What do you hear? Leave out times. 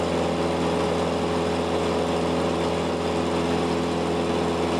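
Steady drone of a Cessna light aircraft's piston engine and propeller heard inside the cabin, over a constant hiss of airflow.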